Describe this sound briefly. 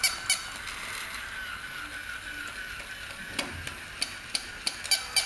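Battery-powered jumping toy dog.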